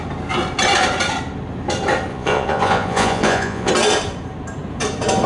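Dishes and metal cutlery clinking and clattering as they are handled, in a string of separate knocks with a louder clatter near the end.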